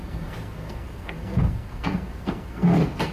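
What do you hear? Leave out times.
Several knocks and clicks from parts being handled.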